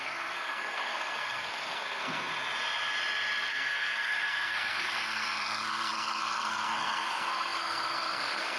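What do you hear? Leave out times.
HO scale model intermodal train, led by an SD70M model locomotive, running past on the track.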